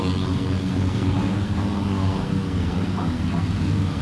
british motorycle grand prix 2019 ... moto three ... free practice two contd ... maggotts ... lavalier mics clipped to bag ...